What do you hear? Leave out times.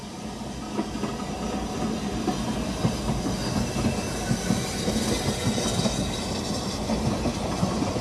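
Ffestiniog Railway narrow-gauge steam train, hauled by the 1867 locomotive Welsh Pony, running past over the level crossing.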